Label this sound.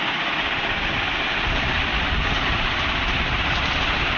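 background noise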